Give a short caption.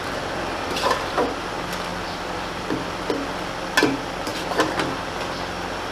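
Metal spoon stirring and tossing cooked red amaranth leaves with onion and chilli in an aluminium pot, scraping and clanking irregularly against the pot.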